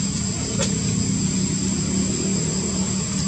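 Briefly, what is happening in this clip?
A steady low hum, like a distant engine, under a continuous high-pitched insect drone, with a few faint clicks.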